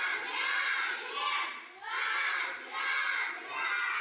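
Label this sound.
children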